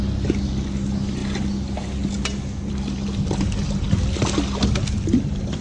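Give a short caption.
Hooked channel catfish splashing at the surface beside a kayak while a landing net is worked around it, with scattered knocks and clatter against the hull over a steady low hum.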